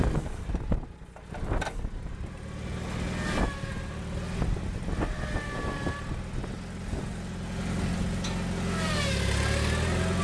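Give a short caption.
Old forklift's engine running steadily while it is driven.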